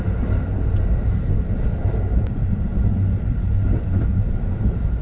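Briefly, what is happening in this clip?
Steady low rumble of the 285-series Sunrise Seto sleeper train running, heard from inside a berth.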